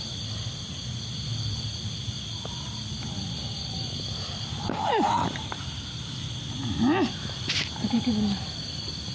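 A person growling and crying out like a wild animal, in a few short, loud bursts with sliding pitch about halfway through and again a couple of seconds later, over the steady high-pitched chirring of night insects.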